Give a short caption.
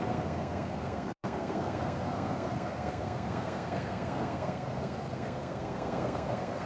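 Several bumper boats' small motors running together with churning water, a steady continuous din.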